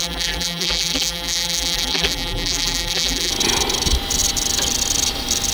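Scattered clicks of a computer keyboard and mouse, a few short taps spread out over a steady high hiss.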